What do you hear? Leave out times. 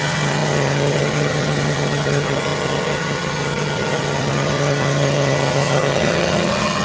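Big lifted truck engine held at high revs under heavy load in a truck tug-of-war.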